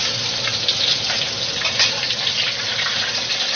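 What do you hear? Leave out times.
Fish frying in hot oil in a wok: a steady sizzle with sharp crackles and spits of oil scattered through it.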